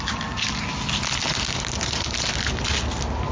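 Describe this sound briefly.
Blue painter's tape being peeled off the glass and trim of a freshly painted door, crackling and tearing in short bursts as it comes away.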